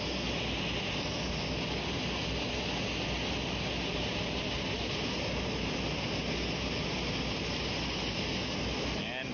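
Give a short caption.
Steady noise on the open deck of a moving passenger ferry: the ship's low engine drone mixed with wind and water rushing past.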